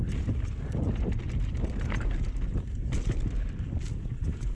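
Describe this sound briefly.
Wind rushing over the microphone of a camera on a moving mountain bike, with irregular knocks and rattles from the bike on the dirt trail.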